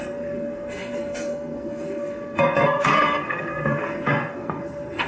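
Glass microwave turntable tray clinking and knocking as it is handled and set down on a stone countertop: a few sharp knocks, the loudest about two and a half seconds in, then lighter clatters near the end.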